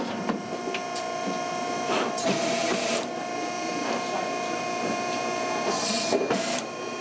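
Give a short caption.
Hydraulic power unit of a Moly Silencer cattle chute running with a steady whine while the valve levers are worked. There are several short hissing surges and a few knocks.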